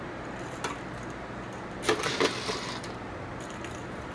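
Peppercorns clattering as a small measuring spoon scoops them from a jar and tips them into a pepper grinder: one click about a second in, a short cluster of rattling clicks around two seconds in, and faint ticks near the end.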